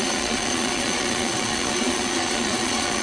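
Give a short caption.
Citizen M32 CNC Swiss-type lathe running with its main spindle at 3,500 RPM, turning a part under coolant: a steady machine whir with a constant hum.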